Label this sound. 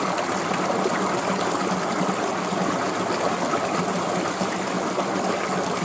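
stream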